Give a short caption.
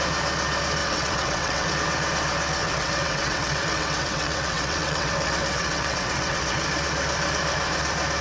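Noorduyn Norseman's radial engine and propeller running steadily at low power while the plane taxis.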